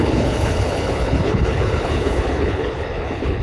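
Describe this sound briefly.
Amtrak GE P42DC diesel locomotive and its passenger cars crossing a steel girder bridge.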